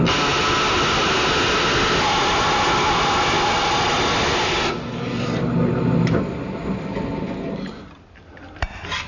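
Bandsaw cutting through 18-gauge sheet metal: a loud, steady rasping hiss of the blade in the metal for about four and a half seconds. The saw then runs on unloaded and its hum dies away, with a sharp click near the end.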